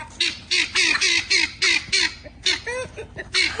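Farm fowl squawking in a rapid run of short, harsh calls, about four a second. Near the end comes a longer, louder call that falls in pitch.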